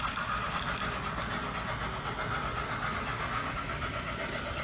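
Recorded steam-exhaust chuffing from the Soundtraxx Tsunami 2 sound decoder and megabass speaker in an HO-scale Bachmann Norfolk and Western 2-8-0 Consolidation model, a quick steady beat of about five chuffs a second as the locomotive works its train uphill. A few light clicks from the model cars on the track come in the first second.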